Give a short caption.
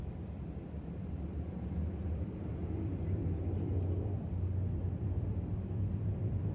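Turboprop airliner at takeoff power heard from inside the cabin.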